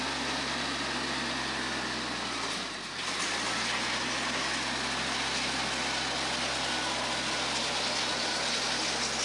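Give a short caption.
TYM compact tractor's diesel engine running steadily under load while dragging a land plane over gravel.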